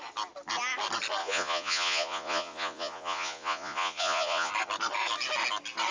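A large flock of flamingos honking, many goose-like calls overlapping without a pause.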